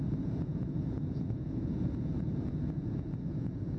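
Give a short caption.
Steady low drone of an airliner in flight, its engines and rushing air heard from inside the cabin.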